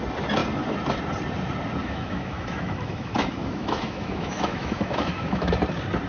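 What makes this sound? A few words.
steam train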